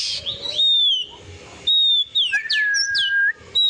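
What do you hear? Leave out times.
Oriental magpie-robin (kacer) singing loudly.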